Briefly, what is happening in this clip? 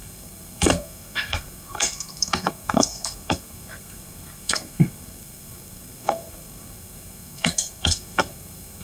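Typing on a 60% mechanical keyboard with lubed linear switches: keystrokes in irregular quick bursts, separated by short pauses.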